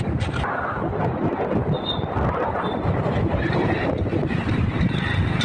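Heavy wind rumble buffeting the microphone over the road noise of a moving vehicle.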